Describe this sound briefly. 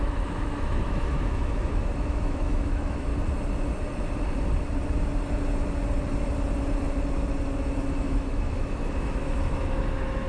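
Knobby mountain bike tyres rolling fast on asphalt: a steady droning hum that drifts slightly in pitch with speed, over low wind rumble on the camera's foam-covered microphone.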